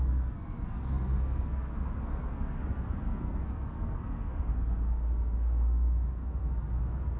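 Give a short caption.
Steady traffic noise from the elevated Gardiner Expressway: a continuous low rumble of passing vehicles that swells and eases.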